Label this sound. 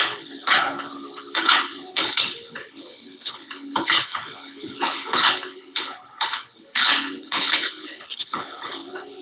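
wok stirring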